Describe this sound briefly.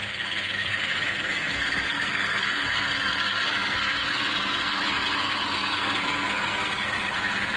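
Model container train running past on the layout's track.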